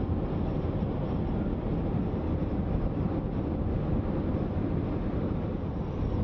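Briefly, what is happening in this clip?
Steady road noise inside a car's cabin cruising at highway speed, an even drone of tyres and engine.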